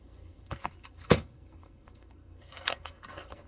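A picture book being handled and opened: a few small clicks, then a sharp tap about a second in, then a rustle of paper as a page turns, about two and a half seconds in.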